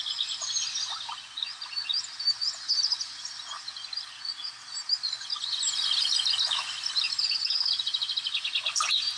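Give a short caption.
Small songbirds singing in the surrounding forest.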